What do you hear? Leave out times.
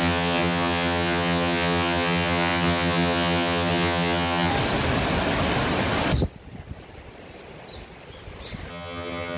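Breaking ocean surf and strong wind buffeting the microphone, a loud, even rushing noise.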